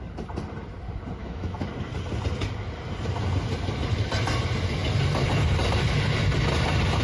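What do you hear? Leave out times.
Rapid Marine Liner electric multiple-unit train passing at speed.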